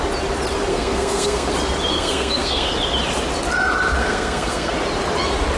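Woodland ambience: a steady background hiss with a few faint bird chirps about two to three seconds in and a brief whistled note about four seconds in.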